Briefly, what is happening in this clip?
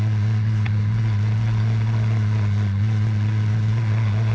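Honda Dax 70's small single-cylinder four-stroke engine heard on board while riding, holding a steady note.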